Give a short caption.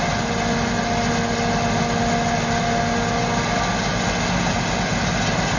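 A self-propelled forage harvester runs steadily as it chops standing maize for silage, with a tractor and trailer running alongside. It makes an even machine drone with a few constant whining tones.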